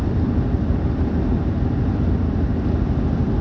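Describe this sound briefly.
Steady road and engine noise inside the cabin of a vehicle cruising at highway speed: a constant low rumble and hum with no changes.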